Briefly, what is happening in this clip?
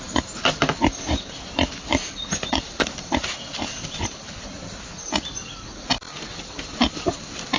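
A pig grunting at feeding time, among scattered footsteps and knocks.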